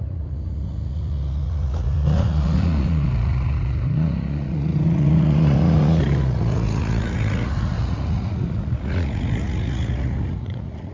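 Quad bike (ATV) engine running and revving up twice, its pitch held highest in the middle, then dropping back and fading toward the end.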